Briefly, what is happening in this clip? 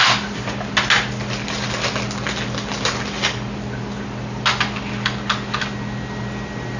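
Small plastic LED optics and their plastic tray and bag handled on a tabletop: scattered light clicks and crinkles.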